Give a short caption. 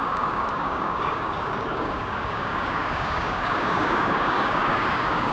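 Diesel locomotive D123, a BR Class 45 'Peak', approaching: a steady engine noise that swells and eases.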